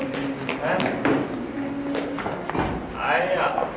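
Low voices of several people talking quietly, with one voice rising briefly near the end. A few short taps and a dull thump sound, most likely shoes on the hard studio floor.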